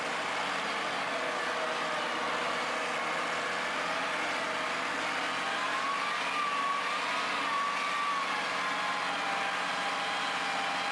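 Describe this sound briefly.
Old Bray wheel loader's diesel engine running steadily from inside the cab.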